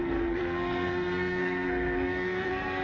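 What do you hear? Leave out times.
BMW S1000RR inline-four motorcycle engine in a Fiat 500 hillclimb prototype, heard from inside the cockpit. It revs very high, its note climbing and falling as it shifts through the gears and slows for bends.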